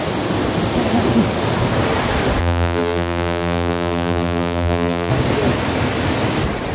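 Natural waterfall: a steady rush of water falling over rocks, dropping a little in level for the last second.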